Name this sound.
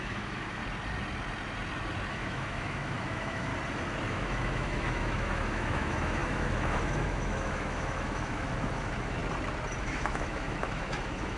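tractor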